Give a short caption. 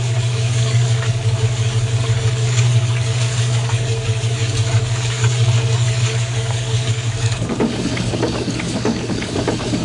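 Small electric motor of a miniature model cement mixer running with a steady low hum under a constant hiss.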